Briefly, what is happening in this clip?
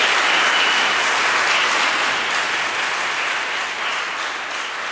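Audience applauding, steadily fading down to silence.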